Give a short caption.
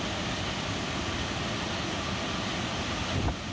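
Wesumat Evolution rollover car wash's air-dryer blowers running with a steady, loud rush of air over the car.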